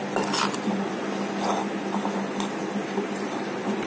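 Steel spoon stirring flour-coated cauliflower florets in a bowl, with a few light clinks and scrapes against the bowl. The loudest are grouped about half a second in, and fainter ticks follow now and then.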